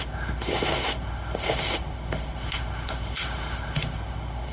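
A small spatula scraping and rubbing paint across a plastic stencil on a stretched canvas, several strokes over about the first two seconds, followed by two light clicks.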